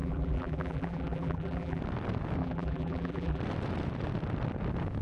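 Wind buffeting the microphone of a camera held at the open window of a moving car, over steady road and vehicle noise.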